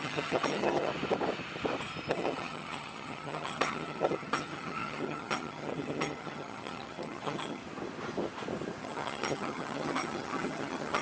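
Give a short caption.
Passenger coaches and the A1 Pacific steam locomotive 'Tornado' rolling past, their wheels clicking and thumping over rail joints and pointwork.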